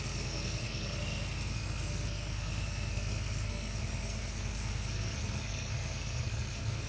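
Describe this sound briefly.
1974 Ford Bronco engine cold-started after sitting a week.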